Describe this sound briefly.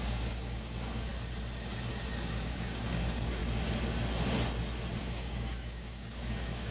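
Band saw running with a steady motor hum, its blade cutting a series of short parallel slots into a piece of plywood, the sound swelling and easing from cut to cut.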